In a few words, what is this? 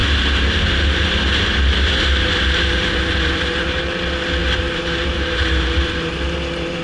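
snowmobile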